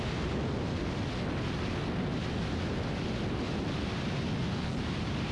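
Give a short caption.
Heavy wind rush on the microphone over a BMW S1000R's inline-four engine cruising at freeway speed, its note holding steady under the wind.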